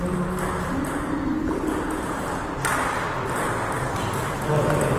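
Celluloid-type table tennis ball clicking sharply against bats and the table top in a doubles rally, a series of separate pings.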